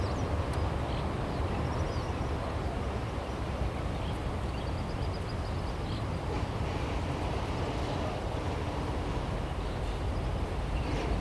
金崙村, Taimali Township - Birdsong
Birdsong, In embankment, The distant sound of embankment construction, Train traveling through
Zoom H2n MS +XY